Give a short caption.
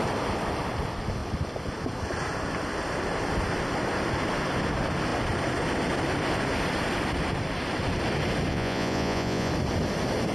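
Sea surf breaking on rocks and a pebbly beach: a continuous rush that swells and ebbs as each wave comes in, with wind blowing across the microphone.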